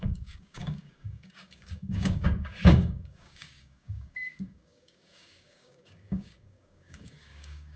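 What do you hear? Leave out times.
A ZLINE drawer microwave's metal casing being pushed and shifted in its cabinet opening.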